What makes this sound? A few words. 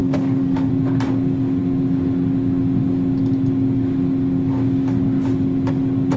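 laptop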